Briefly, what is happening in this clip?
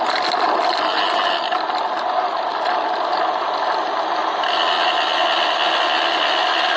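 Steady rumble and rattle of a bicycle rolling on pavement, heard as vibration through a handlebar-mounted action camera's waterproof housing.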